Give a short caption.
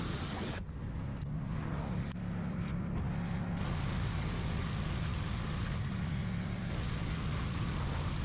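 Steam cleaner (hot-water pressure washer) running steadily while spraying through a 25-degree nozzle: a low machine hum under a loud hiss of spray. The hiss cuts out briefly several times.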